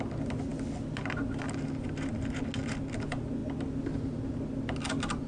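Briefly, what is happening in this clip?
Scattered metallic clicks, taps and scrapes of a screwdriver and a small screw against a scooter's steel body as a ground wire is screwed down, over a steady low hum.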